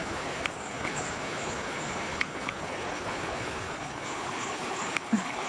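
Steady rushing of flowing stream water, with a few sharp clicks and faint high chirps over it.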